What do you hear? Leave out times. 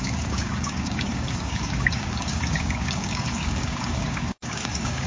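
Stream water running over rocks in a small cascade, a steady splashing rush with no pauses.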